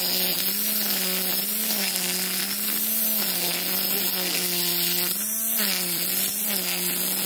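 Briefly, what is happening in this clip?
Wild Badger Power 40V brushed cordless string trimmer running steadily as its line cuts through grass: a motor hum over the hiss of the spinning line. The pitch dips briefly several times as the line meets thicker grass.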